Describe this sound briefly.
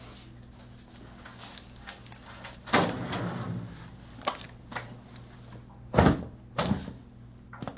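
Handling and small knocks around an office desk, with rustling and two sharp knocks, over a low steady hum.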